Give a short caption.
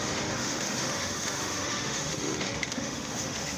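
Small engine of a belt-drive off-road go-kart running steadily while it is driven over rough, leaf-littered woodland ground, with frequent knocks and crackles from the bumpy ride.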